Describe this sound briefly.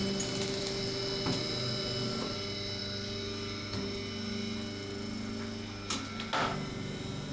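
Paper plate making machine running with a steady electric motor hum, broken by a few sharp clicks and knocks, two of them much louder than the rest.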